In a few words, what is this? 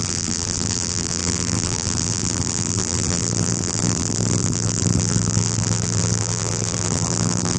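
insects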